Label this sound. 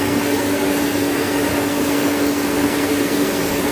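electric motor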